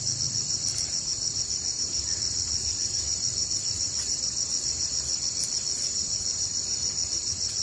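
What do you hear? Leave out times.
Insects, crickets or cicadas, chirring in a steady, high, finely pulsing chorus.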